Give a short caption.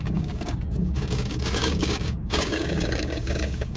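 A steady low rumble inside a car cabin.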